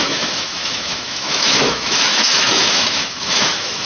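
Rustling and crinkling of plastic packaging and rummaging in a cardboard box as a plastic-bagged item is lifted out, in uneven bursts that grow louder in the second half.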